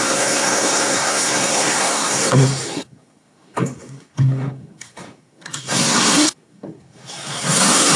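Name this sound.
circular saw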